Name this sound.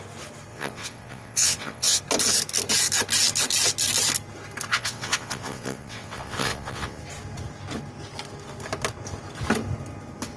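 ratchet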